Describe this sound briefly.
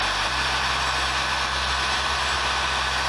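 Hamilton HPC002 heat gun running, blowing hot air with a loud, steady rush of fan and airflow. It is heating pre-glued edge banding to activate the adhesive on its back.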